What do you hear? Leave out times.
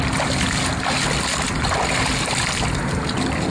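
Shallow shoreline water splashing and sloshing as it is scooped and stirred.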